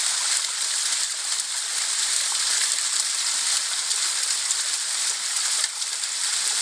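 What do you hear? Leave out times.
Small woodland waterfall: stream water spilling down rock ledges and splashing into a pool, a steady hiss.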